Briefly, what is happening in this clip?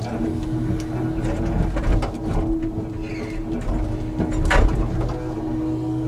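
Timber truck's loading crane at work: a steady hum with scattered knocks and clicks.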